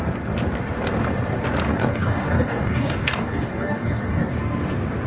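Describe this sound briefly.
Automatic car wash heard from inside the car: wash brushes and cloth strips scrubbing and slapping across the soapy windshield with water spraying. A steady heavy rumble with scattered sharp slaps.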